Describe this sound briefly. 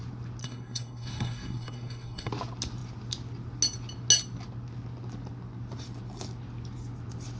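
Metal spoon and chopsticks clinking and scraping against a ceramic soup bowl while eating, in scattered short clicks over a steady low hum.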